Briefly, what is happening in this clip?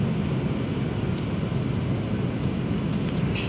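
Steady low roar of an Airbus A330's engines and rushing air, heard inside the passenger cabin during the climb after takeoff.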